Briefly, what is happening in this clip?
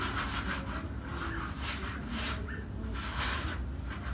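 Grout being rubbed and scrubbed by hand over a mosaic of broken tile, a steady scratchy rubbing.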